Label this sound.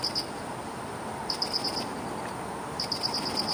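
chirping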